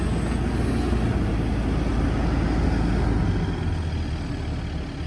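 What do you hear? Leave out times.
2015 Hitachi ZX130-5N excavator's diesel engine running steadily while its travel alarm beeps repeatedly.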